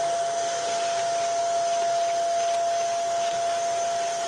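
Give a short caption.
Thirteen-day-old Czechoslovakian wolfdog puppies whimpering and squeaking in short cries that rise and fall in pitch.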